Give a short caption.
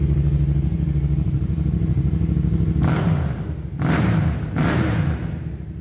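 Yamaha MT-07's 689 cc parallel-twin engine idling steadily through a Black Widow aftermarket exhaust.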